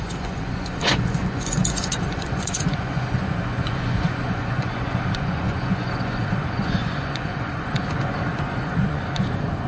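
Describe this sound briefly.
Car engine and road noise heard from inside the cabin while driving slowly, a steady low hum.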